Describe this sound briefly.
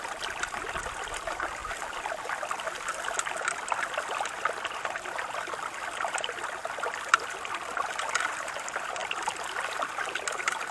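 Stream water running steadily through a metal gold sluice box, with scattered light ticks as gravel is fed in from a scoop.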